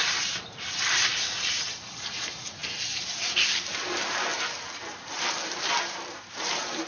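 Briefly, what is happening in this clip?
Wet sanding sponge scrubbing the painted surface of a steel car fender in uneven back-and-forth strokes, smoothing it before a coat of Plastidip; water from a garden hose sprays across the panel.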